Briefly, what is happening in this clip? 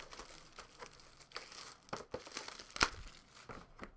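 Plastic shrink-wrap being torn off a sealed Panini Preferred basketball card box and crinkled, with irregular rustles and sharp clicks as the box is opened and the card case inside is handled.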